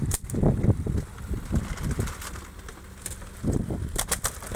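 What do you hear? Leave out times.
Freshly caught skipjack tuna thudding and slapping as they are handled in a skiff and tossed up onto a fishing boat's deck: an irregular run of heavy knocks, over a steady low rumble.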